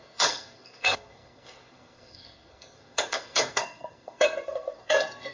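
A magnetic hook clicks into place twice, then small enamel pans clank and knock as they are hung on hooks, one of them ringing briefly.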